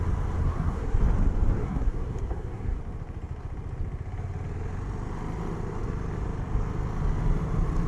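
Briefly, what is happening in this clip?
Motorcycle being ridden.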